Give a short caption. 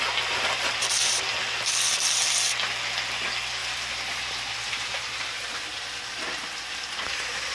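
Sliced onions, tomatoes and chili flakes sautéing in oil in a frying pan, a steady sizzle, with a wooden spatula knocking against the pan now and then.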